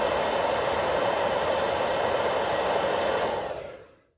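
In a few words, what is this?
hair dryer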